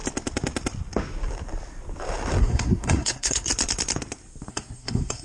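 Paintball markers firing in rapid strings of sharp shots, about ten a second. One string comes at the start, then scattered single shots, then a dense burst about two and a half seconds in.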